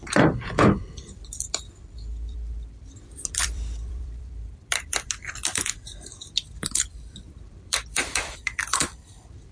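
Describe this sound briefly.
Crinkling plastic piping bag and squishy slime being squeezed out of it.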